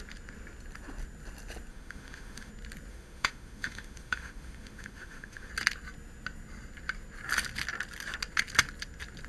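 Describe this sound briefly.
Scattered light clicks and clinks of a plastic Blythe doll head and glass beads being handled, over a faint steady hiss.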